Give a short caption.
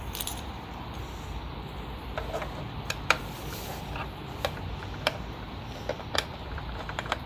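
Plastic toy pump-action shotgun being handled with its action worked, giving sharp plastic clacks and clicks.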